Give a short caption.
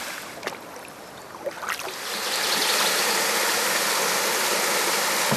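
Small waterfall cascading over rocks into a lake: a steady rush of falling water.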